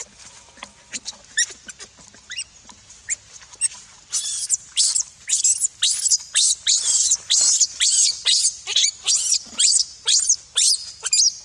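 Baby macaque squealing in distress while another monkey grabs at it and pulls it from its mother. The squeals are short, high-pitched and mostly falling in pitch. A few come early, then from about four and a half seconds in they come rapidly, several a second.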